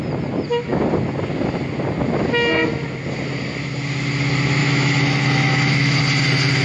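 Indian Railways diesel locomotive sounds a short horn blast about two and a half seconds in, then its diesel engine rumble swells steadily louder as the train approaches at speed and draws level.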